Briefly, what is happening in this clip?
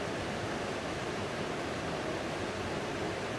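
Waterfall rushing steadily.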